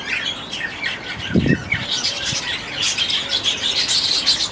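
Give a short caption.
A flock of small aviary finches chirping continuously, many short calls overlapping.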